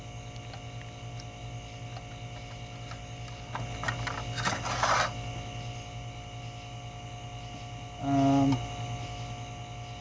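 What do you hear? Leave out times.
Steady electrical mains hum with a buzz of even overtones.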